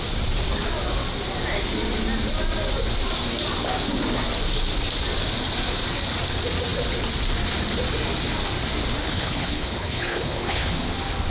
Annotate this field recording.
Traditional markets, Preparing for rest